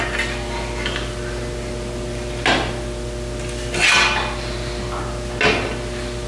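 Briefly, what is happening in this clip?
A sheet-steel patch being bent in a bench vise: scattered clinks and knocks as the steel is set and the vise tightened.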